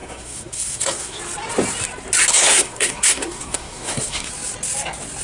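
Plastering trowel scraping and slapping cement-sand plaster onto a rough wall: a series of short scrapes and clicks, with the longest, loudest scrape about halfway through.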